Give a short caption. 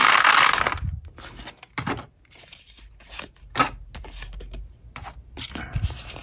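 Trading cards and clear plastic packaging handled by hand.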